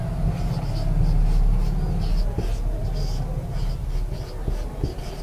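Marker pen on a whiteboard, writing handwriting in short strokes, each one a brief squeak and scratch, over a steady low hum.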